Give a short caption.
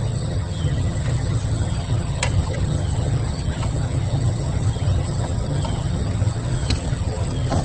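Steady high insect chirring with a faint regular pulsing above it, and repeated short downward-sliding bird chirps, over a low steady hum. A few faint clicks and knocks come from the hose fitting being handled at the yard hydrant.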